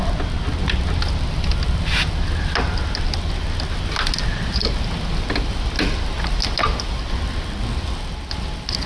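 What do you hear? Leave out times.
Small metal clicks and taps, irregular and about a dozen in all, from a brake banjo bolt, its washers and a motorcycle front brake master cylinder being handled and fitted together by hand. A steady low hum runs underneath.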